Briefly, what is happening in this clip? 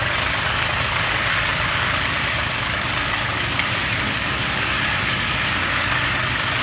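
A John Deere tractor's engine running steadily under load as it pulls a mounted plow through the soil.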